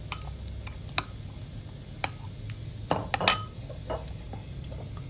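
Metal spoon clinking against a bowl while stirring a chili fish-sauce dip: a few scattered clinks, then a quick cluster of louder ones about three to three and a half seconds in.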